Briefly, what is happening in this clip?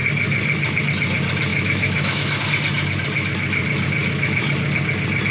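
Toyota 1C four-cylinder diesel engine idling steadily on the floor out of its vehicle, with its intake manifold off.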